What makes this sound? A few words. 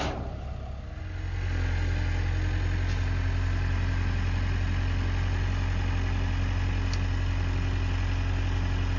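tractor engine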